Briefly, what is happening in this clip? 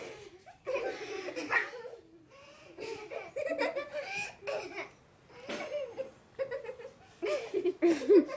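People giggling and trying to hold in their laughter.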